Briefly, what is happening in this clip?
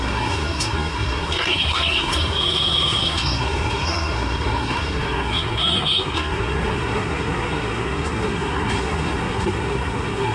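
Steady engine and road-traffic noise, with a few sharp metallic clinks of steel utensils, two of them ringing briefly.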